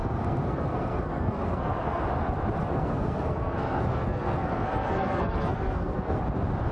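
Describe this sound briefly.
Steady motorway traffic noise: lorries and cars passing at speed, their tyres and engines blending into one continuous sound, with wind buffeting the microphone.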